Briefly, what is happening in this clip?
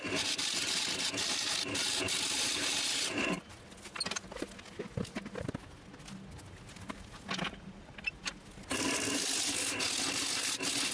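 A gouge cutting a spinning pine bowl blank on a wood lathe, in three long cuts separated by quieter pauses. Each cut is a steady rushing scrape with a faint hum under it, and there are a few light clicks in the gaps.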